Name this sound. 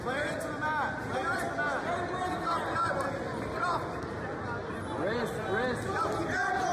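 whistle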